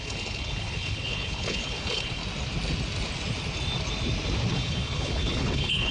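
Steady low rumble of wind and road noise while moving along a highway, slowly getting louder. A faint high steady tone comes in near the end.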